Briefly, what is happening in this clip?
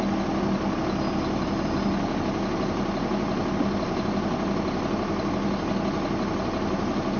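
Caterpillar C13 ACERT diesel engine of a 2009 NABI 416.15 transit bus idling, a steady hum whose pitch does not change.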